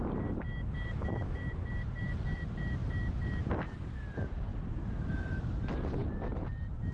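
Airflow buffeting the microphone during a paraglider flight, the loudest sound throughout, with a flight variometer beeping in quick short pulses at a high pitch; the beeps step up in pitch about half a second in and slide down around the middle, as the climb rate changes in lift.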